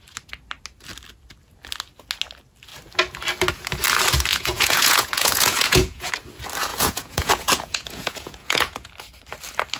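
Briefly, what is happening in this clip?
Plastic snack packaging, a fruit-snack pouch and a tortilla pack, crinkling as it is handled.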